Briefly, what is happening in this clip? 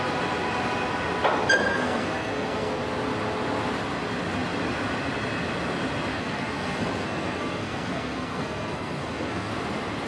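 A freight train's autorack cars rolling past: a steady rumble of steel wheels on rail with some clicking over the rail joints.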